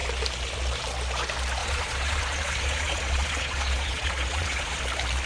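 Garden pond fountain spilling water over its rim into a koi pond, a steady splashing trickle, with a low steady hum underneath.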